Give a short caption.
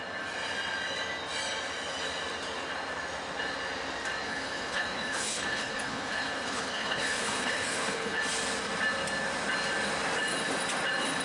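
VIA Rail P42 Genesis diesel locomotive hauling HEP-II passenger cars out at low speed over the station throat's switches. The wheels and rails make a steady running noise, with thin high squeals from the wheel flanges on the curves and clicking over the rail joints and frogs.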